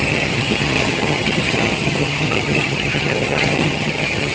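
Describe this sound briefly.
Steady background noise with scattered light rustles and taps as hands handle and rub faux-leather eyewear cases on a table.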